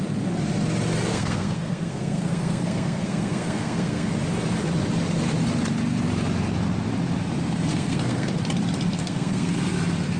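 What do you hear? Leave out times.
A procession of large touring motorcycles riding past one after another, their engines running in a continuous low drone that swells each time a bike goes by.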